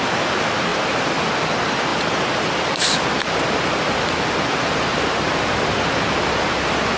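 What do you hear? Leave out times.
Steady rushing of a nearby stream.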